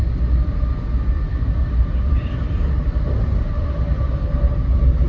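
Interior running noise of an NJ Transit Multilevel commuter rail coach in motion: a steady low rumble of wheels on rail, with a faint steady whine above it.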